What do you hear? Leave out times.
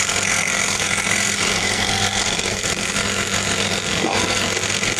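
Small electric motor of a handheld Magnessage magnetic massager running with a steady hum.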